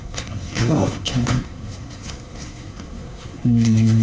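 Trading cards being handled on a playmat: scattered light clicks and slides as cards are picked up and set down. A brief low hum near the end is the loudest sound.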